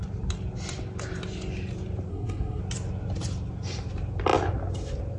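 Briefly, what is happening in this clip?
Light footsteps and shoe scuffs on a hard outdoor pickleball court.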